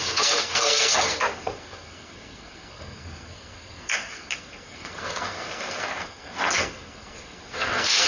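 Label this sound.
clatter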